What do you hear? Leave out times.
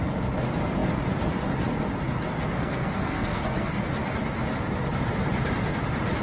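Tractor's diesel engine running steadily while driving a front-mounted reaper, its cutter bar and reel working through the crop, with a rhythmic mechanical clatter.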